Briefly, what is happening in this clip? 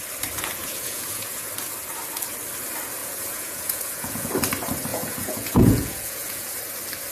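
Small idli-batter appams frying in oil in a multi-cavity appam (paniyaram) pan with a faint, steady sizzle, while a steel spoon scrapes and turns them in their cups.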